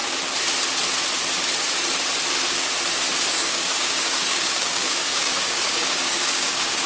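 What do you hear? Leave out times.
Paddle wheel aerator running: its four paddle wheels churn and splash water in a steady, unbroken rush, with a steady low hum from the central drive unit underneath.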